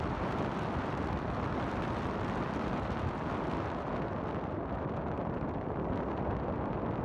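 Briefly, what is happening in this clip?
Loud, steady rush of wind buffeting the microphone of a phone held out of a moving car.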